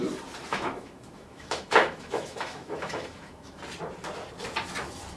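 Paper pages of a standing flip chart being turned and handled: a string of short rustles and flaps, the loudest about one and a half seconds in.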